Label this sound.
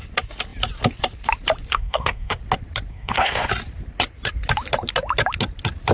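spoon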